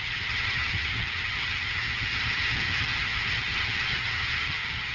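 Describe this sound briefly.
Mountain bike rolling down a trail, heard from a helmet-mounted camera.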